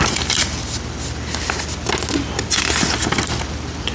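Paper pages of a printed storybook being flipped, a few brief papery rustles.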